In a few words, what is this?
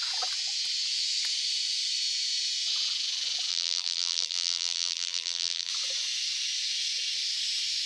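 water splashing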